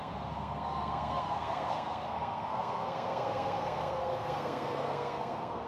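Kenworth semi-truck pulling a box trailer driving past on a highway: steady tyre and engine noise that swells as it goes by and eases off near the end, with a faint whine that drops slightly in pitch.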